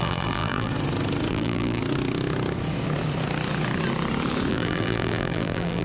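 Dirt bike engine running steadily while riding, heard from on the bike.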